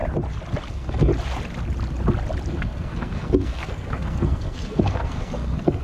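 Wind rumbling on the microphone over choppy lake water, with irregular splashes and slaps of waves against the kayak.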